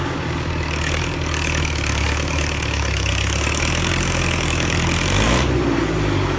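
Old Massey Ferguson tractor engine running hard, straining to pull a heavily loaded container-trailer. About five and a half seconds in its pitch shifts and the loud rushing noise eases off.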